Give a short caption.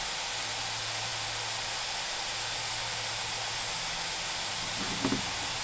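Laptop cooling fans running as a steady whooshing hiss while the Intel Core i7-11800H is held at full Cinebench R23 load at about 95 °C, the temperature at which it throttles.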